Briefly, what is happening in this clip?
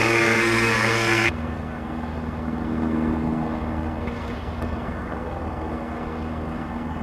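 A fixed-wing drone's small engine driving its propeller.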